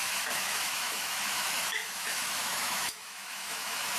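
Shredded cabbage sizzling as it is sautéed in oil in a stainless steel pan and stirred with a steel spatula, with a couple of taps of the spatula on the pan. The sizzle drops abruptly about three seconds in.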